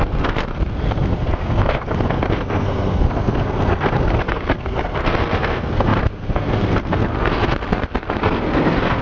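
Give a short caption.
Heavy wind noise on the microphone of a motorcycle at road speed, with the Triumph Street Triple's three-cylinder engine running faintly underneath.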